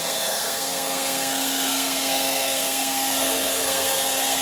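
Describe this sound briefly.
Handheld leaf blower running steadily, blowing leaves across a concrete yard.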